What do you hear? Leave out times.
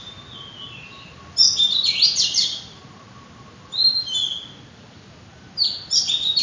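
Oriental magpie-robin singing.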